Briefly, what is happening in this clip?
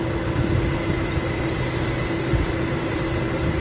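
Idling vehicle engine, a steady, unchanging hum with a faint constant whine above it.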